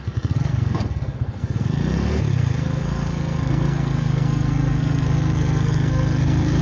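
Small Honda motorcycle engine under way. It starts with low, separate firing pulses, briefly revs up and down about two and a half seconds in, then settles into a steady hum that climbs slowly in pitch as the bike picks up speed. Wind and road noise run underneath.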